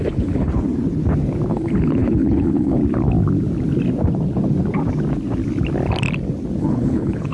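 A hungry stomach growling and gurgling: a continuous low rumble with irregular gurgles over it.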